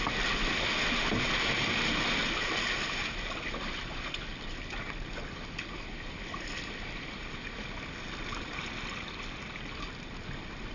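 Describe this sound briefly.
Water sloshing and lapping around a kayak as it is paddled past sea-cave rock.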